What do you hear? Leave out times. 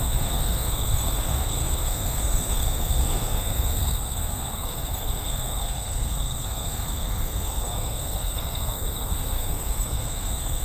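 Crickets or other night insects calling in a steady, continuous high-pitched chorus, over a low, even rumble.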